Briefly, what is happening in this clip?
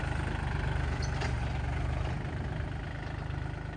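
Kubota L4018 tractor's three-cylinder diesel engine running as the tractor drives off.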